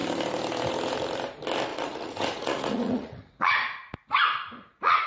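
Small dog growling in a rough, rapidly pulsing run, then three short sharp barks near the end.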